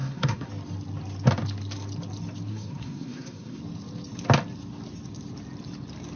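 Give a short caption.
A thin stream of tap water runs into a plastic tub in a stainless steel sink. Scattered sharp knocks and clatters come from handling raw chicken pieces, a knife and a plastic colander in the sink.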